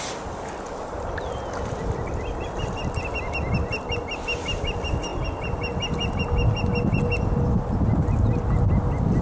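A bird calling a rapid series of short, high chirps, about ten a second, for roughly five seconds, over low wind rumble on the microphone and a faint steady hum. A sharp click comes right at the start.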